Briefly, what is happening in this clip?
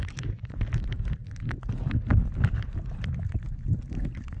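Water sound picked up by a camera held underwater on a shallow reef.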